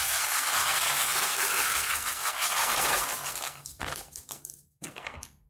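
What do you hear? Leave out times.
Tiny beads poured from a container into a glass dish of clear slime, pattering as they land and bounce.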